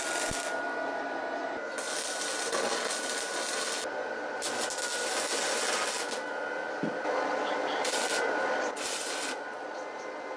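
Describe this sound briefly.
Electric arc welding of a steel pipe sleeve onto a steel bike frame: the arc crackles and sizzles steadily, stopping briefly several times and striking up again. A faint steady high whine runs underneath.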